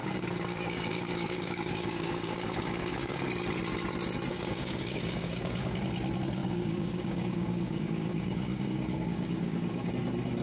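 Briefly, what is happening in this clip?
Johnson 85 Javelin outboard's two-stroke V4 engine running steadily out of the water.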